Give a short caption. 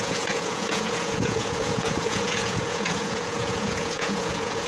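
A wooden spoon stirring chicken feet in a metal pan: scattered sharp clicks and a few soft knocks, over a steady electrical hum.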